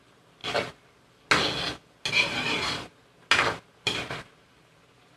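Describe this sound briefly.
Spatula scraping and stirring in a cooking pan of chilies and garlic.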